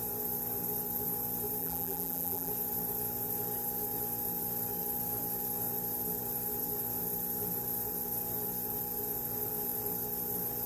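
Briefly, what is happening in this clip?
Electric potter's wheel running, its motor giving a steady hum with a few fixed tones.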